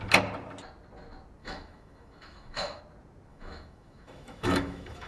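A door lock and lever handle being worked with a key: sharp clicks and knocks just after the start and again near the end, with a few fainter ticks in between.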